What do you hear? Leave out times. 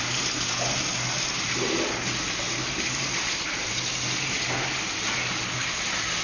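Water running steadily, a continuous rushing hiss under a low steady hum, in a wet pig pen.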